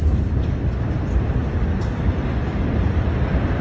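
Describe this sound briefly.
Steady low rumble from the aftermath of a huge explosion, heard through a phone's microphone.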